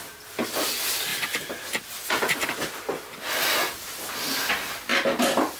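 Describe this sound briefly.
Scattered knocks, rubs and light clatter from handling a bench grinder, its power cord and the wooden blank screwed onto its spindle, on a wooden workbench. The grinder's motor is not running.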